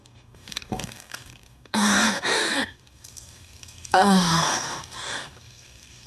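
A woman sighing twice, breathy and voiced, each sigh about a second long with the voice falling in pitch.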